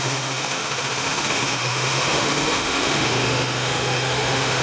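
Adler 189A sewing machine running very fast on its 5,000 RPM motor: a steady motor hum under the rapid, even clatter of stitching as it sews zigzag through four layers of cotton.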